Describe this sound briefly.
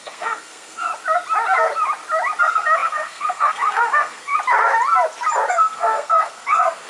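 A pack of scent hounds giving tongue on a hare's trail.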